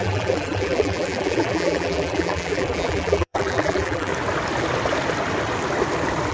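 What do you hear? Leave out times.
Shallow rocky stream rushing steadily over stones and small rapids, cut by three momentary gaps where the sound drops out.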